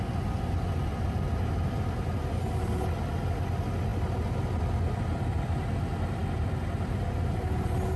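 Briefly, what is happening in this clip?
The diesel engine of a Terex TLB840R backhoe loader running steadily while the backhoe arm is worked.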